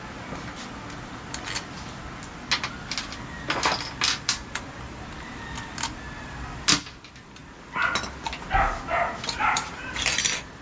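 Metal tools and engine parts clinking and tapping in irregular sharp clicks as a Honda XR200 engine is taken apart, busiest from about 7.5 seconds in.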